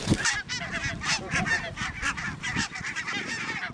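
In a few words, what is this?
geese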